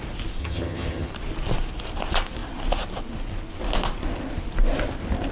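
A towel being smoothed and pressed into a machine-embroidery hoop by hand: soft rubbing and rustling of fabric, with a few sharp clicks, the loudest about two and three and a half seconds in.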